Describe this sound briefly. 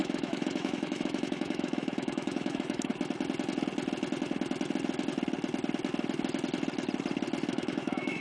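3W 85 cc two-stroke gasoline engine of a large radio-controlled Spitfire, turning a three-blade propeller.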